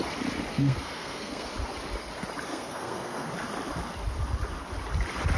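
Wind buffeting the microphone over the steady wash of the sea on a rocky shore, with heavier gusts in the second half. A brief low sound stands out about half a second in.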